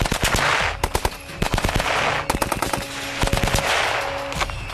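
1916 Vickers machine gun, a water-cooled .303, firing at a fast rate in several bursts separated by short pauses.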